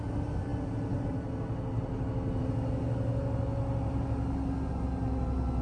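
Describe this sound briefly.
Diesel engine of a Peterbilt concrete mixer truck running at a steady, even pitch while the truck drives along, with a low rumble underneath.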